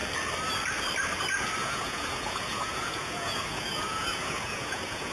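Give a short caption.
Steady rush of water from a jungle stream and waterfall.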